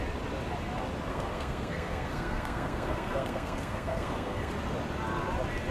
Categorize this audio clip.
Soundscapes > Urban